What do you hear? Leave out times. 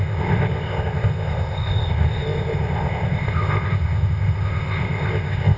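ATV engine running hard at speed, its pitch rising and falling as the throttle opens and closes.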